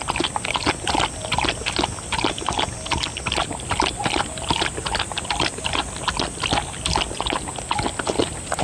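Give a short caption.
A dog lapping up liquid soup from a plate.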